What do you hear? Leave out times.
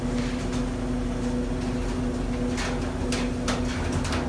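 Fishing vessel's engine and machinery humming steadily, over a constant rush of water along the hull. Scattered sharp knocks and clatters from the fishing on deck.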